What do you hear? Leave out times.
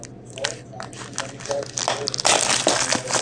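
Clear plastic shrink wrap being torn and crinkled off a small sealed hockey card box, with light handling taps on the box.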